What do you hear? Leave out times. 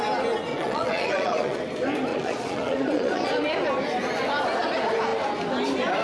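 A crowd of people talking over one another: steady, overlapping chatter with no single voice standing out.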